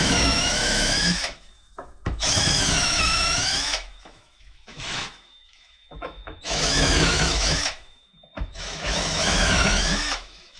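Cordless drill-driver driving screws through an oak plank into a CNC spoil board. It runs in about four bursts of a second or two, and its whine wavers in pitch as each screw bites.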